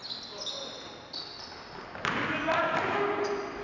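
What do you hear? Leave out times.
Live basketball game sound in a gym: sneakers squeaking in short, high chirps on the hardwood court.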